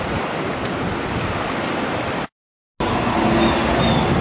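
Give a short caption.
Wind buffeting the camera microphone over small waves lapping in shallow sea water, with a rumble that rises and falls in gusts.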